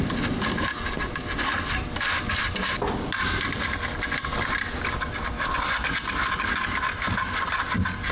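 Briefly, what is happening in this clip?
Plastic rear cover of a Bosch alternator being fitted over the voltage regulator and its fasteners worked on by hand: continuous close-up scraping, rubbing and clicking of plastic against metal.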